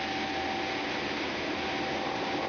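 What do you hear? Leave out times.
Steady hum of a powered-up CNC lathe standing idle, with two steady tones.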